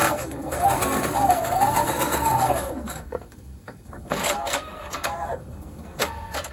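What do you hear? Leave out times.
Electric sewing machine stitching a seam through quilt-block fabric.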